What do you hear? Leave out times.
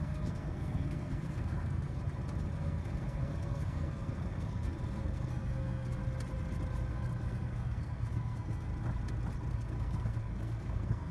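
Cessna 172S's four-cylinder Lycoming engine and propeller droning steadily inside the cockpit as the plane rolls along the runway after landing. A faint whine slowly falls in pitch.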